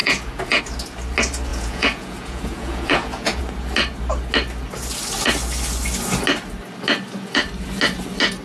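A large kitchen knife slicing through a cucumber and knocking on a wooden cutting board, about a dozen and a half sharp chops at an uneven pace that quickens near the end.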